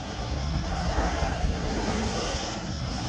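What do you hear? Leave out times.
Heavy trucks passing close by.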